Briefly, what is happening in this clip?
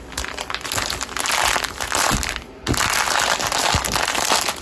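A plastic zip-top freezer bag crinkling and rustling in quick bursts as it is handled and filled.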